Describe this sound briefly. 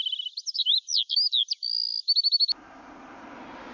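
Toy-vehicle engine sound, its pitch rising and falling, with a sliding whine as it ends.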